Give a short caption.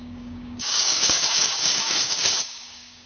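Metal lathe running without cutting, a steady hum from its motor and gearbox.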